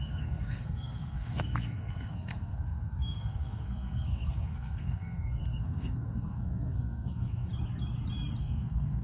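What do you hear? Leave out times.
Outdoor ambience of a steady, high-pitched insect drone with short bird chirps now and then, over a low rumble.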